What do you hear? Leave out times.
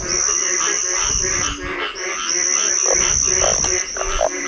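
Breeding chorus of many frogs after heavy rain, balloon frogs among them.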